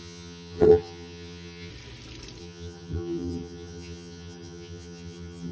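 Tap water running and splashing over a cast iron skillet in a kitchen sink as the soap is rinsed off. There is one sharp knock about half a second in.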